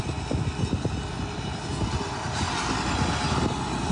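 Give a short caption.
John Deere combine harvester running, its diesel engine holding a steady low drone at idle.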